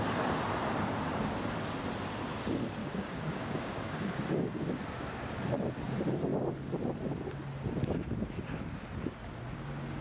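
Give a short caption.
Steady rush of the flooded Russian River.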